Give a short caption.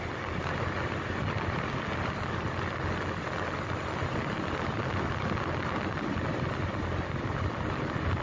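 Motorcycle running at a steady cruising speed, mixed with wind rushing over the microphone.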